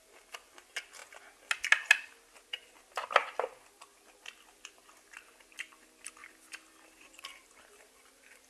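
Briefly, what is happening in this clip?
A person chewing boiled golden apple snail meat close to the microphone.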